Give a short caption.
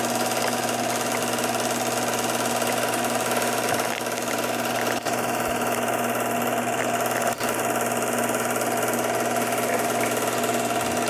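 Film projector running steadily, a constant mechanical whir with a low hum and a few faint clicks.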